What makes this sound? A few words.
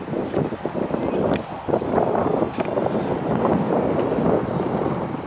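golf club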